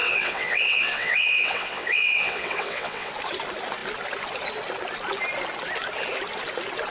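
Four short, high-pitched calls about two-thirds of a second apart, each a quick upward hook into a brief level note, then two fainter calls a few seconds later, over a faint outdoor hiss.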